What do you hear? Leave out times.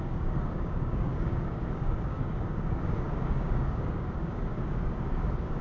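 Steady road noise inside a car cruising at about 60 mph: a low rumble of tyres and engine that holds an even level throughout.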